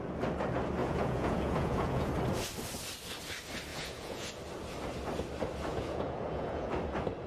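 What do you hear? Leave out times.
Steam-hauled passenger train, the C10 tank locomotive running bunker-first with its coaches, crossing a steel girder bridge.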